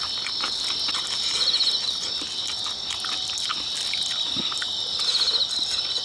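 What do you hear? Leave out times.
Steady chorus of night insects chirring in a continuous high trill.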